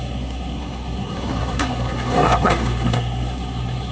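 Takeuchi mini excavator's diesel engine running steadily, with a sharp knock about two seconds in and a short burst of clattering and scraping soon after as the bucket digs into rocky ground.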